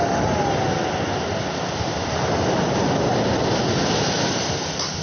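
Ocean surf breaking and washing up the beach: a steady rush of water that swells a little about three seconds in.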